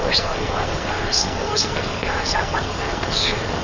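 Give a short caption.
A man whispering soft, unvoiced speech.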